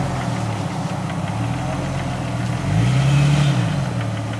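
Vehicle engine idling, revving up once and dropping back about three seconds in.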